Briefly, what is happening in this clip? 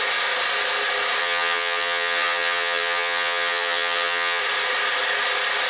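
Vertical milling machine running steadily with a 1/4-inch four-flute end mill turning at about 300 RPM, milling a small flat on a round shank. It makes an even hum with several held tones at a constant level.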